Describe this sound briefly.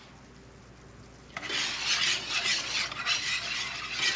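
Wire whisk stirring and scraping a thick, bubbling flour roux in an enameled cast-iron skillet, in two long spells of quick strokes with a couple of sharp knocks between them. The roux is being cooked before the milk goes in for gravy.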